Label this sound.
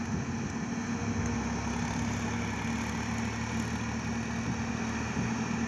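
diesel engine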